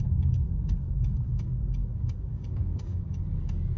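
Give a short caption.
Steady low rumble of engine and road noise inside a moving car's cabin.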